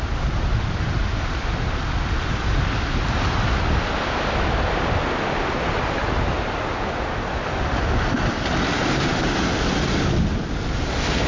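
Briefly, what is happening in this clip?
Ocean surf washing and breaking against a rocky shore, with wind buffeting the microphone as a steady rumble underneath.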